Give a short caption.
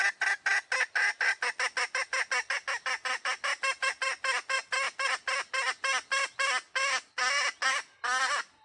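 Female red junglefowl (Gallus gallus) calling.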